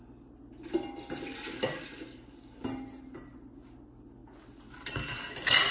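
Stainless steel bowls and spoons being handled on a kitchen counter: a few light knocks in the first seconds, then louder clattering and clinking near the end.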